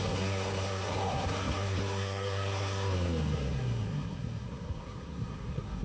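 Diesel engine of a Kubota crawler combine harvester running steadily, then falling in pitch and winding down about two and a half seconds in, leaving a quieter background.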